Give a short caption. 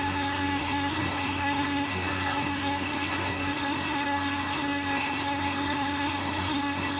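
Ganesh CNC lathe running a cycle on aluminium bar stock.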